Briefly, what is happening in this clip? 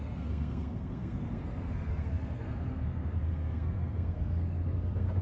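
A JR limited express electric train running past over a level crossing.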